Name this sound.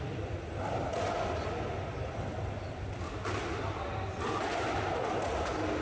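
squash ball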